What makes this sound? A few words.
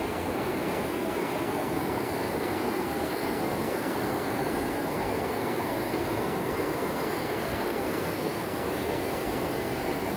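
waterfall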